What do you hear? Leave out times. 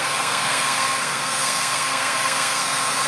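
John Deere C670i HillMaster combine harvester running steadily under load while cutting and threshing wheat, a constant engine and machinery drone with several held tones. It gets a little louder as the machine comes closer.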